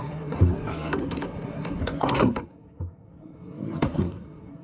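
Metal clunks, knocks and scrapes of the old K03 turbocharger being handled and worked loose by hand in the engine bay, with a cluster of clatter about two and a half seconds in, over a steady low hum.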